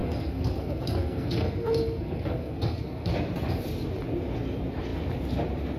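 Metro escalator running: a steady, loud mechanical rumble with irregular clicks and clatter.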